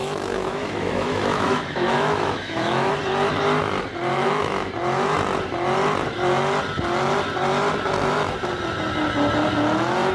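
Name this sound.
car engine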